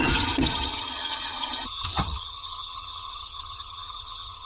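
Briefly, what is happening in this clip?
Chicken breasts and sliced garlic sizzling in oil in a frying pan.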